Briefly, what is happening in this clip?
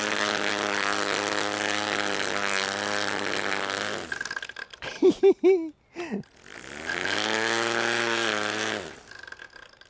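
Electric motor of a PowerSmart 40-volt cordless string trimmer running as an edger, spinning its line at a steady speed while it cuts along the lawn edge.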